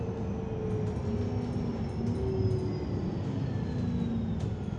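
Inside a KMB Alexander Dennis Enviro500 MMC double-decker bus moving on the road: steady engine and road rumble, with a thin whine that slowly falls in pitch.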